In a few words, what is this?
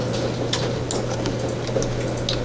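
computer keyboard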